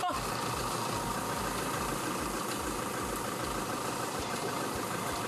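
Farm tractor's engine running steadily as it tows the tour wagon.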